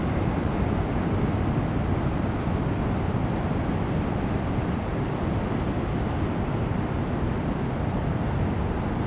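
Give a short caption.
Ocean surf at king tide: waves breaking and foam washing over the beach and rocks in a steady, unbroken wash of noise.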